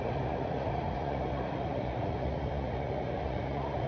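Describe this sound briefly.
Orange Line metro train running along its track, heard from inside the carriage: a steady rumble of the wheels on the rails with a faint high whine above it.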